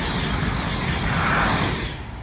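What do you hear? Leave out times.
Two coupled TGV high-speed trainsets, a Ouigo double-deck set trailing, passing at full line speed. A rising rush as the leading power car approaches, with a short falling whine as it goes by.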